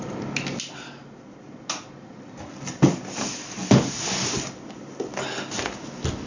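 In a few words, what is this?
marker pen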